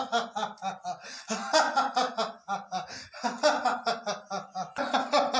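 A man laughing loudly in a theatrical, triumphant ha-ha-ha, in about four long bouts with short pauses between.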